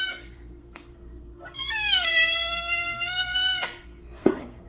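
Large F2 Savannah cat meowing loudly: the end of one meow at the start, then one long drawn-out meow of about two seconds that rises, holds, and drops away at the end. It is a demand to be fed. A short soft thump follows near the end.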